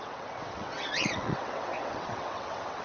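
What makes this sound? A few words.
birds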